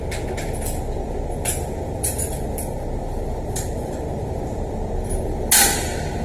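Small clicks and clinks of a hand tool and valve parts being fitted to a shower valve's wall fitting, with one sharper, louder clack about five seconds in, over a steady low background noise.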